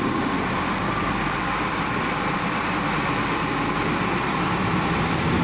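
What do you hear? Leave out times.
LiuGong wheel loader's diesel engine running steadily as the machine works.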